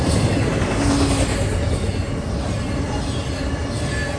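Long freight train rolling past: loud, steady rumble of rail cars and wheels on the track.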